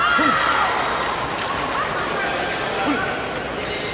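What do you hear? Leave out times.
Crowd noise in a badminton arena, with calls from the stands and a few sharp shuttlecock hits during a men's doubles rally.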